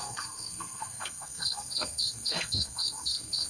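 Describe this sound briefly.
Rural outdoor background of insects.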